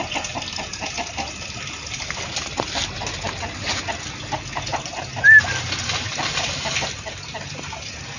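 A single short, high chirp from a bird, rising then dropping, about five and a half seconds in, over faint ticking and rustling in the undergrowth.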